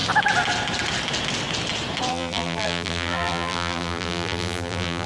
林口社宅D區綠草地上 - 敲打石頭的殘響
林口社宅Ｄ區公共空間的綠色草地上的有趣殘響